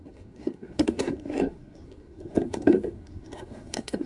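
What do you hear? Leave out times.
Steel scissors snipping and prying at the old black coating on a rusty pair of scissors' handles, with crackling and clicks as the coating breaks away.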